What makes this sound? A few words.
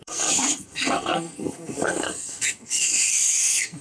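piglet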